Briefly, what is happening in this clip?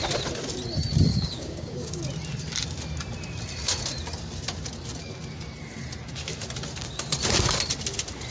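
Sherazi pigeons in a wire-mesh loft: scattered wing flaps and sharp knocks.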